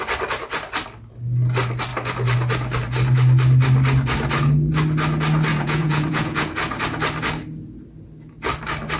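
A carrot being grated on a stainless steel box grater: quick, even rasping strokes, about five a second, with short pauses about a second in and again about seven and a half seconds in.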